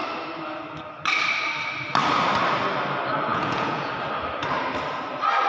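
Badminton doubles rally in a large hall: racket hits on the shuttlecock, several sudden strikes, with players' voices, all echoing.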